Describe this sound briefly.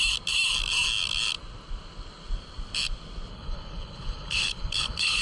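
Conventional fishing reel ratcheting in two long runs.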